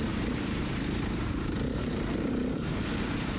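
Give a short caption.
A single-cylinder four-stroke KTM enduro bike's engine running steadily under throttle as it rides through puddles on a wet trail, with heavy wind rush on the helmet-mounted microphone.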